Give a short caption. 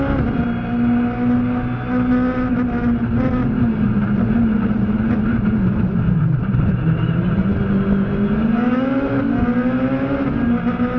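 Fiat Grande Punto S2000 rally car's 2.0-litre four-cylinder engine, heard from inside the cabin, running hard at high revs along a special stage.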